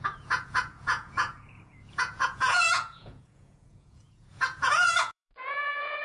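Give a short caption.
Chickens clucking: three runs of quick short clucks, each ending in a longer drawn-out squawk.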